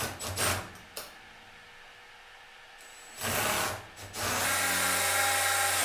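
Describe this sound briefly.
DeWalt 20V Max cordless drill with a 3/16-inch bit drilling pilot holes for non-self-tapping metal screws.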